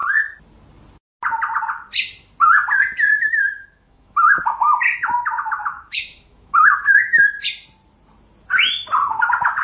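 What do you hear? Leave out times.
White-rumped shama singing.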